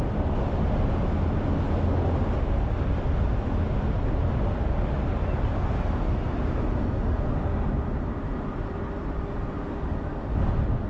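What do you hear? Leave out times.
Car on the move: steady engine and road noise, heaviest at the low end, with no sharp events.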